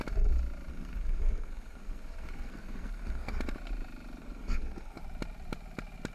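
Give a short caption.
Mountain bike riding fast down a rough forest trail: tyres running over dirt and leaf litter, and the bike rattling and knocking over bumps.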